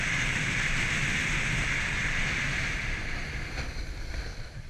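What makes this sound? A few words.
snowboard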